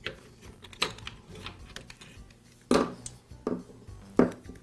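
Handling clicks and knocks as the ignition wires are pulled free of a chainsaw's cylinder and the saw's housing is handled: a few sharp clicks, the two loudest about three and four and a half seconds in.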